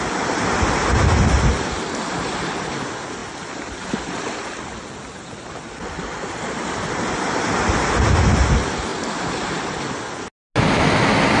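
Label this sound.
ocean waves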